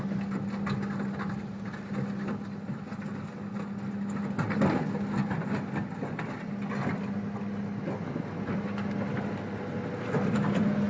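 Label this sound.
wheel loader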